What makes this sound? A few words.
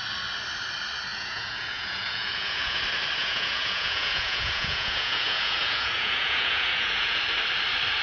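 radio static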